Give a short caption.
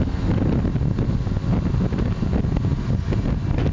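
Motorcycle running on the move, its engine under strong wind noise buffeting the microphone.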